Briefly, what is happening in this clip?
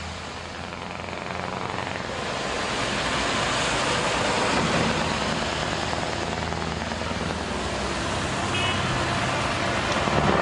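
Heavy show trucks with open, straight exhaust pipes driving past one after another, their diesel engines loud and rising and falling in pitch as they pass and pull away.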